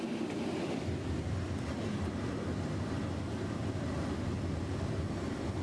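Steady, loud rush of airflow and low rumble in a glider's cockpit while it is towed aloft behind a propeller tow plane.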